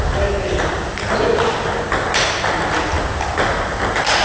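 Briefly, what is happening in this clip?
Table tennis balls clicking sharply and irregularly against tables and bats.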